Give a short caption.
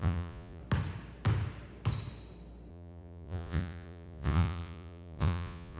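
A basketball bouncing on a hardwood court over and over in an uneven rhythm during a shooting drill, with shots off the backboard. Sneakers squeak in short, high chirps on the wooden floor.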